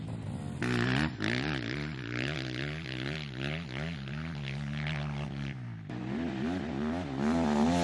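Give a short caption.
Motocross dirt bikes revving hard and easing off on a dirt track, engine pitch climbing and dropping over and over. The sound breaks off and changes abruptly several times.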